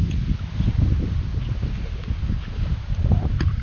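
Wind buffeting a phone's microphone outdoors, an uneven low rumble, with a single sharp click a little before the end.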